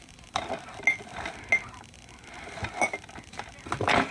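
Plastic VHS case being handled: a few light clicks and taps spaced irregularly, with one louder knock about four seconds in.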